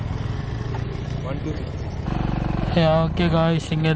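Motorcycle engine idling with a steady low pulse, then picking up a little over two seconds in as the bike pulls away. A voice comes in near the end.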